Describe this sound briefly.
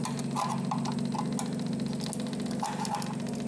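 Irregular sharp snapping clicks of ignition sparks as a screwdriver is flicked across the forklift's freshly fitted contact-breaker points, with a steady low hum underneath.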